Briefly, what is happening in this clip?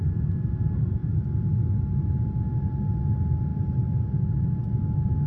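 Cabin noise inside a Boeing 787-10 climbing after takeoff: a steady low rumble of engines and airflow, with a faint steady whine above it.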